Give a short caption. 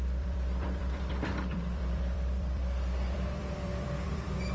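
Diesel earthmoving machines, a CAT D3 crawler dozer and a John Deere excavator, running steadily as they work dirt.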